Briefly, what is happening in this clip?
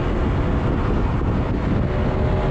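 Yamaha MT-09 motorcycle on the move, wind rushing over the microphone.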